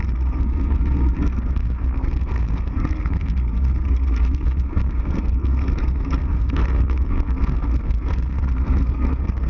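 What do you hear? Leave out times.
Wind buffeting a bike-mounted action camera's microphone as a steady low rumble, mixed with mountain-bike tyres rolling over hard-packed dirt and the bike rattling on a fast descent.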